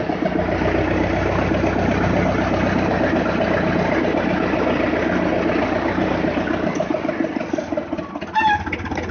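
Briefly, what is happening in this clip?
Rakovica 60 tractor's diesel engine running steadily while the tractor is driven.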